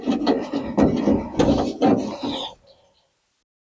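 A hand working grease into a car door's window track: rubbing and scraping against the door's inner metal, with a few sharp knocks, stopping about three seconds in.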